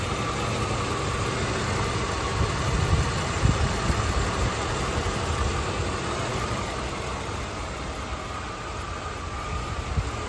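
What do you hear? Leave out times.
Mercedes-Benz 380 SL's 3.8-litre V8 idling steadily with its hood open, warming up after a cold start.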